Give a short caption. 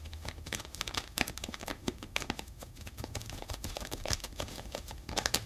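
Plastic Swedish Fish candy bag being handled and squeezed by fingers close to the microphone, giving a run of irregular, crisp crinkles.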